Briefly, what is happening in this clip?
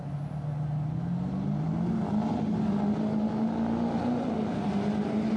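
Diesel pickup trucks, among them a Duramax LB7, accelerating hard down a dirt drag strip.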